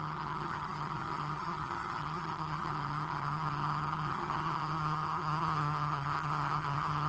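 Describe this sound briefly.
A camera drone's electric motors and propellers running in flight, a steady whine heard close up from the drone itself, its lower pitch wavering as it manoeuvres.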